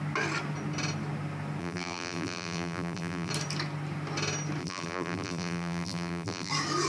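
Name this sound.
ladle stirring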